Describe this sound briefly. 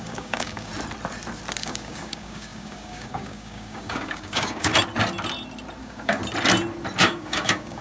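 Tracked hydraulic excavator running steadily close by.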